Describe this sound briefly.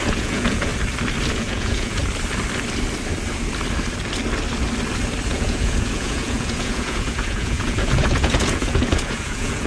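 A mountain bike rolling fast down dirt singletrack: dense noise from wind on the camera microphone and tyres on dirt and rock.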